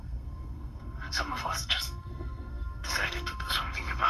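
Two short bursts of quiet, breathy voice, one about a second in and one near the end, over a low steady rumble.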